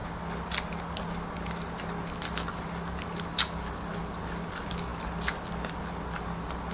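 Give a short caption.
Close-mouthed chewing of crunchy raw salad vegetables: faint, scattered crunches and mouth clicks over a faint steady low hum.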